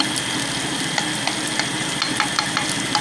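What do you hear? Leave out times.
Ground maize paste frying in oil and masala in a kadhai, with a spatula clicking and scraping against the pan as it is stirred.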